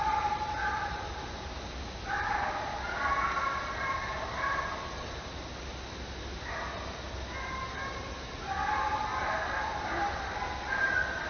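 A pack of beagles baying as they run a hare's trail, in several bursts of overlapping howls of different pitches with short pauses between. A steady background hiss runs underneath.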